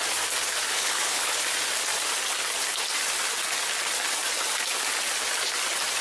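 Steady rain falling, faint, as an even hiss with the odd single drop ticking out above it.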